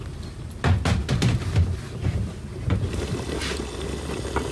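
Low rumble of wind on the microphone, with a handful of sharp knocks and clatters between about a half and two seconds in.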